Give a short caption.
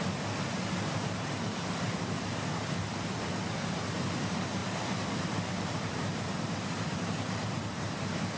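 Steady rain falling, an even, unbroken hiss with no thunder.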